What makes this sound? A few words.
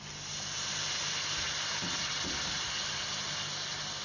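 coffee maker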